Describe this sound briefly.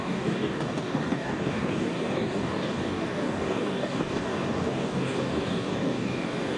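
A long train of steel passenger cars rolling past at speed: a steady rumble and clatter of wheels on the rails.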